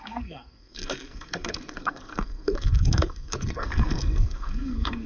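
A hooked bighead carp splashing and thrashing at the surface while it is played in on a long pole rod: irregular sharp splashes, with heavier low surges about two and a half seconds in and again near the end.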